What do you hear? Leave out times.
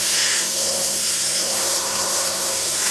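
Compressed-air paint spray gun hissing in long bursts as it sprays paint onto a wall.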